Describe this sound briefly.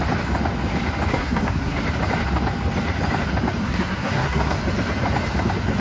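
Diesel-hauled trains passing close by: a steady rumble of locomotive and wheels on the rails.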